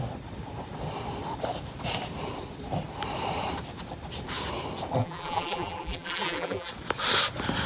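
A marker scratching on paper in a string of short strokes, with rustling and handling of the paper.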